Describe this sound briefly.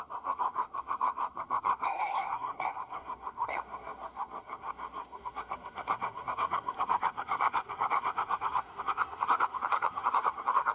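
Sound-fitted O gauge model of an A1X Terrier steam tank engine chuffing.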